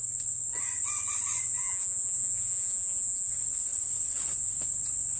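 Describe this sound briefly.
Steady high-pitched insect drone from the surrounding forest.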